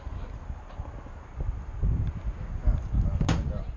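Low rumble of wind and handling noise on a moving camera's microphone, under faint voices of men talking, with one sharp click about three and a half seconds in.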